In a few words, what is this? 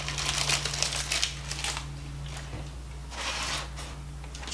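plastic wrapper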